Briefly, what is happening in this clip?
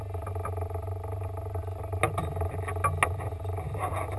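Boat's outboard motor running steadily with a low hum.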